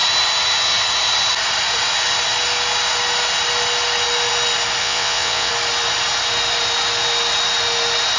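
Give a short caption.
Compact trim router switched on, spinning up to a steady high whine and running while it cuts shallow nut recesses into HDPE plastic sheet, with a few brief changes in pitch under load.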